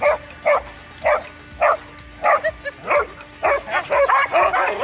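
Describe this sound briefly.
Several dogs barking in short, sharp barks, over and over.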